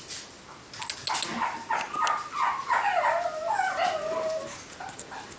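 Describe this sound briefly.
Small puppy whining and yipping in a series of high, falling cries, with a few sharp clicks early on.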